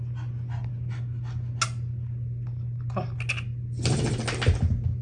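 American bully puppy panting in short quick breaths, about three a second, over a steady low hum. About four seconds in it shakes its head, a brief flapping rustle that is the loudest thing heard.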